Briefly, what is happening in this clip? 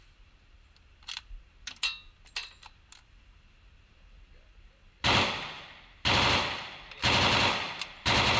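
A few sharp clicks and knocks of gun handling.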